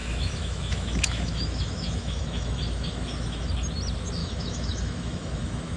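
Small birds chirping over and over in the background, above a steady low rumble, with a single sharp click about a second in.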